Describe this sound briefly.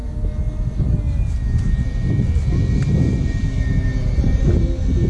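E-flite Carbon-Z Cub SS radio-control plane's electric motor and propeller droning in flight, the pitch wavering as the plane turns and passes.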